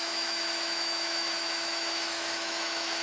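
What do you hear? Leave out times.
Air blower forcing air through a hose into the compressor of a homemade turbojet built from a Garrett GT2052 turbocharger, spinning the turbo up for a start: a steady motor hum with a high, even whine from the spinning turbo.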